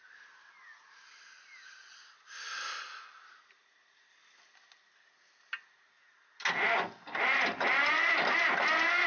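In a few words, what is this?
diesel engine starter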